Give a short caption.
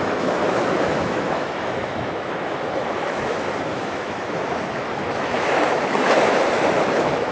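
Rough sea and surf washing, with wind buffeting the microphone. The rush swells louder several times and has no clear engine note.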